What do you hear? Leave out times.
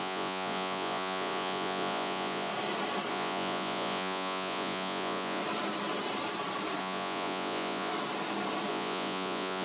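An Airbus A350-900's turbines running steadily at idle: a continuous rushing hiss with several steady whining tones, unchanging in pitch and loudness.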